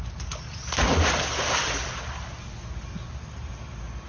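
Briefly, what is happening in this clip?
A cocker spaniel leaping into a swimming pool.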